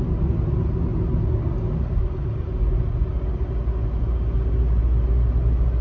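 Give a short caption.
Car driving on a country road, heard from inside the cabin: a steady low rumble of road and tyre noise.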